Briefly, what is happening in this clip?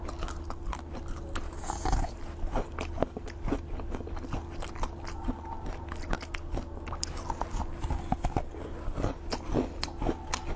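Close-miked biting and chewing of fresh strawberries: soft wet bites and many small mouth clicks and smacks, over a steady low hum.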